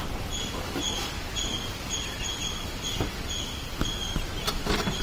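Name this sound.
bird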